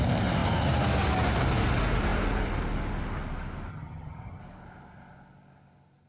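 Biplane's piston engine and propeller running, with heavy wind rush, and a tone falling in pitch a second or two in. The sound fades away to near silence by the end.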